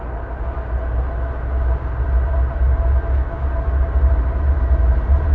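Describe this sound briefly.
CSX intermodal freight train approaching and passing. The lead diesel locomotives sound a multi-tone horn while their engine rumble grows steadily louder.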